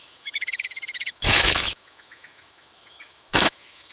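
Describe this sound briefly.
Light knocks and taps of small objects being set down.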